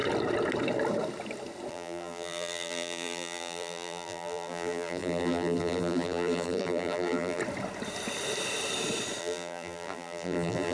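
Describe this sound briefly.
Scuba diver breathing through a regulator, heard underwater.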